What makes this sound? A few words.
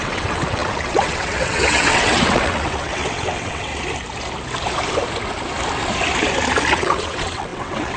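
lake waves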